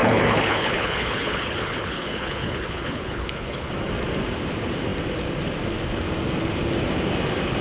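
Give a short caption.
Wind rushing over the microphone and road rumble from a mountain bike ridden along a paved road shoulder.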